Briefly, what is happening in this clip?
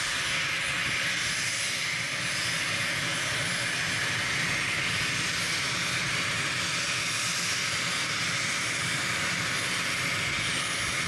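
Cessna 550 Citation Bravo's twin Pratt & Whitney Canada PW530A turbofans running at taxi power as the jet rolls slowly: a loud, steady high whine over a hiss.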